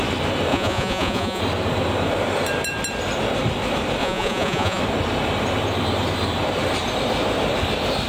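Steady rumbling noise of sugar water heating in a wok over a stove burner. About two and a half seconds in there is one short metallic clink of the steel slotted spoon against the wok.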